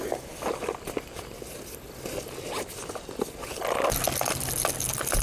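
Backpack zipper being opened and the bag rummaged through. From about four seconds in, louder rustling and a few sharp clicks as a clear plastic tackle box is handled.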